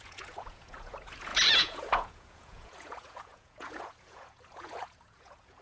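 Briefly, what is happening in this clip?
Water splashing and sloshing as a toy sea turtle is pushed through shallow water: irregular small splashes.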